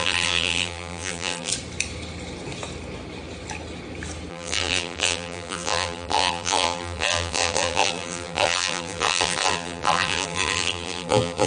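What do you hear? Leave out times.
A metal spoon clinking and scraping in a bowl of pasta as it is stirred and scooped, in several bursts of quick clicks with pauses between.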